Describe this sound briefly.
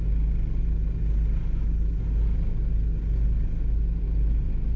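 Boat engine idling, a loud steady low drone heard inside the cabin.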